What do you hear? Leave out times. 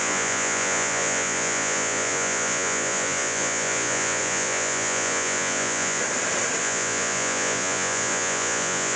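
Granite block cutter's large circular diamond saw blade cutting through a granite block under a water spray: a steady rush of water and grinding with a high, even whine.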